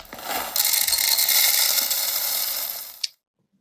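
A dense, steady rattling, grinding noise. It grows brighter just under a second in, then fades and stops a little past three seconds in.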